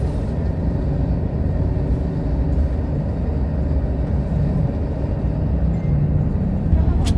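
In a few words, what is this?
bus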